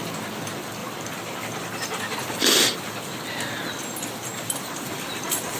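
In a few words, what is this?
dog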